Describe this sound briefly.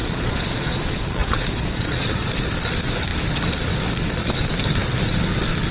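Steady background hiss with no distinct event.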